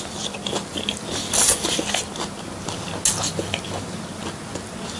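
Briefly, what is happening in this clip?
Close-miked chewing of raw brown croaker sashimi, with many short, sharp wet clicks and smacks scattered throughout.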